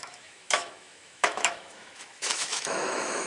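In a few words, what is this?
gas torch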